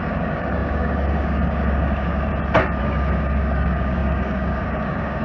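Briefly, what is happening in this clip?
Diesel engine of a 2005 New Holland backhoe loader running steadily while the backhoe boom and bucket are worked, with about six sharp metallic clunks spread through.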